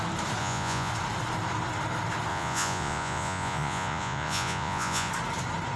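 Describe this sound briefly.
Steady rumble of a Tyne and Wear Metro train running on the rails, heard from inside the car.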